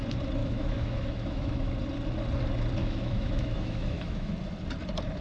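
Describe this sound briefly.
Steady city street traffic, with vehicle engines running close by over a low rumble.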